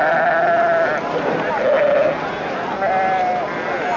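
Sheep bleating: three wavering calls, the first long and the two later ones shorter.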